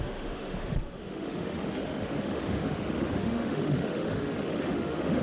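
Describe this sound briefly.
Rushing river water, a steady even rush.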